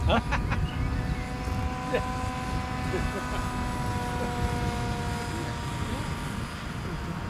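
Hobbyking Super G RC autogyro flying overhead, its motor and propeller giving a steady hum with a low rumble beneath.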